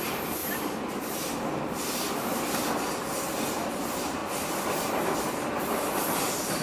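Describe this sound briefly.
Prague metro train running at speed through a tunnel, heard from inside the car: a loud, steady rumble of wheels on rails.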